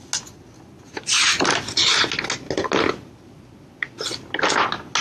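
Pages of a large picture book being handled and turned: a stretch of paper rustling about a second in, then a shorter one near the end, with a couple of light clicks at the start.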